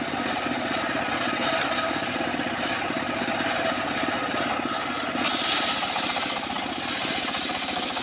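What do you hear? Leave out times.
Homemade engine-driven circular sawmill running, its blade ripping lengthwise through a log.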